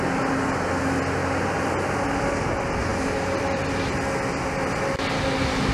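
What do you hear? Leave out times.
Demolition excavator's diesel engine running steadily with a hydraulic whine as its grab tears at brickwork.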